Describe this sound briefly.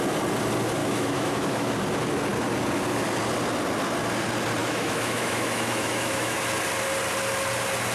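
Kohler 125RZG generator set's GM 8.1L V8 natural gas engine running steadily at its governed 1800 rpm.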